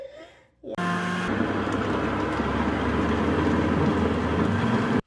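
Countertop electric blender running at speed, a loud, steady whirring with a low motor hum. It starts abruptly about half a second in and cuts off suddenly near the end.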